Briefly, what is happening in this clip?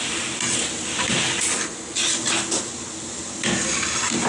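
Metal ladle knocking and scraping against an aluminium pot as boiled cilok are scooped out of the water and tipped into a plastic colander, with water splashing and dripping. Several irregular sharp knocks.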